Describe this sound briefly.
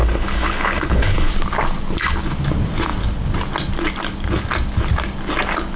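Close-miked chewing of a mouthful of Yorkshire pudding, soft and steady with many small mouth clicks and light crunches.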